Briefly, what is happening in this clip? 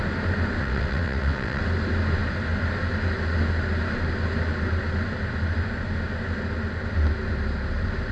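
Light-aircraft piston engine and propeller running steadily at low power during the landing and ground roll, heard as a deep, even drone.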